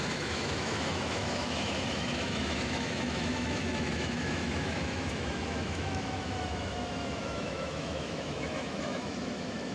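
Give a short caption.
EN57AL electric multiple unit running into the station and slowing.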